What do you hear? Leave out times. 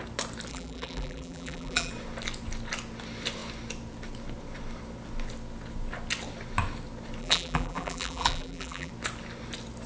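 Close-up eating sounds: a metal spoon and chopsticks clinking and scraping against a ceramic rice bowl in irregular light taps, with chewing between.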